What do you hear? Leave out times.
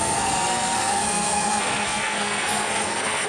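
Wind rushing over the microphone of an FPV model plane's onboard camera in flight, with the motor and propeller's whine coming and going under it as the throttle changes, its pitch wavering and sliding down and back up.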